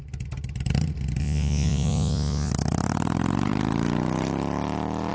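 A motorcycle engine runs with an uneven, pulsing beat, revs up about half a second in, then accelerates with its pitch rising steadily for several seconds before dropping away near the end.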